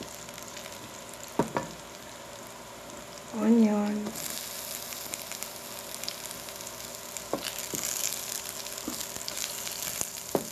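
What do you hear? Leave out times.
Chopped garlic sizzling in hot oil in a nonstick wok, stirred with a wooden spatula that clicks and scrapes against the pan now and then.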